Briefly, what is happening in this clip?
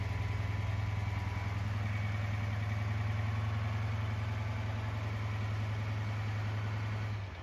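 Diesel engine of a 1978 Caterpillar 613B motor scraper running as the machine is driven.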